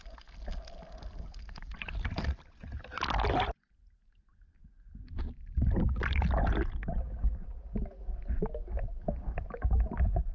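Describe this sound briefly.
Water gurgling and sloshing around a camera moving underwater.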